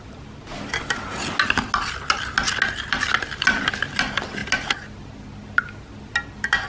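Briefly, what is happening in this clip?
Metal spoon stirring milk into beaten egg in a measuring cup.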